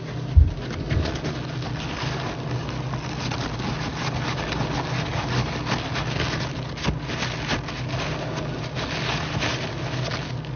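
Cloth rag rubbing and scrubbing lapping compound out of an aluminium motorcycle cylinder head's valve seat: a dry, scratchy rustle of many quick wiping strokes, with a short knock about half a second in.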